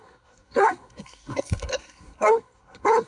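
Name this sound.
dog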